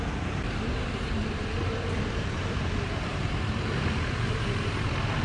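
Engine of a lifted Chevrolet Silverado pickup on oversized wheels running steadily as the truck rolls slowly past at low speed.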